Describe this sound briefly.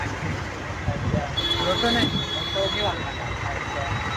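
Road traffic and a vehicle's engine rumbling steadily under voices talking, heard from an open vehicle moving through city traffic.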